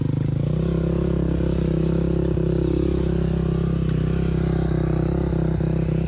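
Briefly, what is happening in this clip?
Motocross motorcycle engines running and revving.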